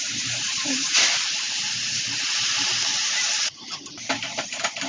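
Milky ginger tea boiling in a steel pot, a steady hiss that cuts off suddenly after about three and a half seconds. Then light clinks of a steel tea strainer being taken off a kitchen rack.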